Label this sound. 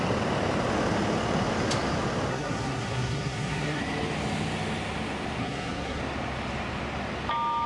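construction machinery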